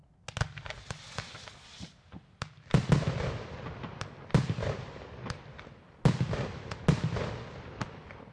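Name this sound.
fireworks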